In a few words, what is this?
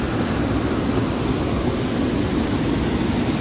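waterfall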